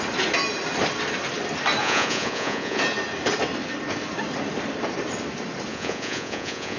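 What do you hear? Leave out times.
A freight train of empty flatcars rolling past, its wheels clattering and clanking over the rail joints.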